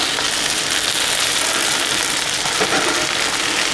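Cheese-topped smashburger patties sizzling on a hot Blackstone steel griddle, a steady hiss, with a few faint clicks from the metal spatula.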